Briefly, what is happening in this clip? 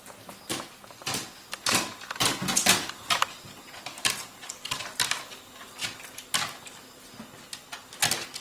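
A Shih Tzu's paws and claws clicking and knocking on wooden stair treads as it comes down the stairs one step at a time: irregular taps, with louder knocks in clusters.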